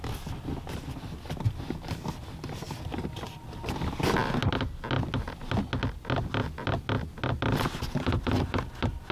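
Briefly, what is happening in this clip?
Hands poking, tapping and knocking on the interior trim of a 2004 Cadillac XLR's cabin to check it for rattles and creaks.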